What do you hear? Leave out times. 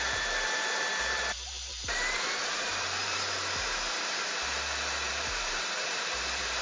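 ORFELD EV679 cordless stick vacuum's dual motor running with a steady rushing airflow and a high whine in standard suction mode.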